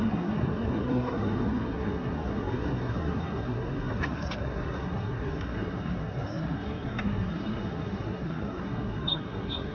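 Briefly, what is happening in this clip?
Motorcycle engine running under way with wind and road noise.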